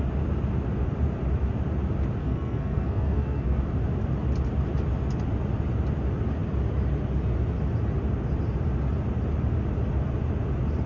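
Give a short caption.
Steady in-flight cabin noise of an Embraer 195-E2 heard from a window seat beside the wing: its Pratt & Whitney PW1900G geared turbofan and the airflow over the fuselage make a constant, deep drone.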